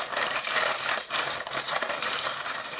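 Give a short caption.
Tyco Doctor Dreadful Ice Scream Machine being hand-cranked: its plastic crank mechanism turns the drum with a continuous clicking rattle as the ice cream mixture freezes onto the drum in layers.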